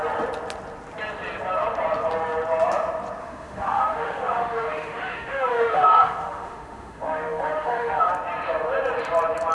Sounds of unknown professions, mobile megaphone amplified fruit vendour in Budapest
A little red car packed with fruit and vegetables arrives at the foot of a monolithic soviet era residence building. Two men get out, one prepares to display the goods, the other walks up and down advertising what is on sale with the help of a megophone, making his voice be carried to the upmost storeys.